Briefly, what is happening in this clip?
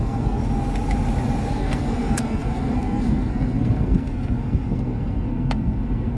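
Road and engine noise inside a moving taxi's cabin, a steady low rumble.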